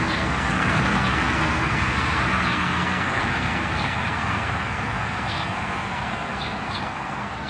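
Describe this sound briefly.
City street traffic.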